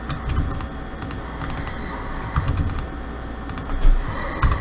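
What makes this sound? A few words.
computer keyboard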